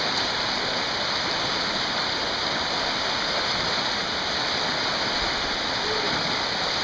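Muddy creek in flood rushing steadily, with floodwater breaking around a wader's legs.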